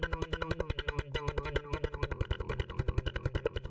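Human beatboxing: a fast, even buzzing bass pulse with a hummed, shifting tone over it.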